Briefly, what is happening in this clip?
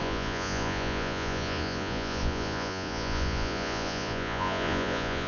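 Caspian Sea surf breaking in small waves and washing up a sandy beach: a steady rush of water.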